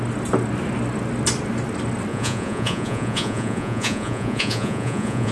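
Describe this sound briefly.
Eating at a table: chopsticks clicking against bowls and dishes, with small chewing and squishing sounds, over a steady low hum.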